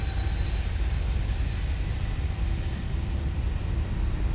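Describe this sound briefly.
Diesel-hauled passenger train passing close by: the deep drone of a Class 57 locomotive going past.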